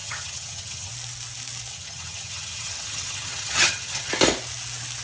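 Breaded pork schnitzel shallow-frying in oil in a pan: a steady sizzle with a few sharp pops and crackles, the loudest about three and a half seconds in.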